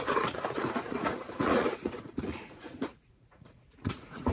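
Items being handled and packed into a plastic storage bin: irregular rustling and bumping, a short pause, then a few sharp knocks near the end.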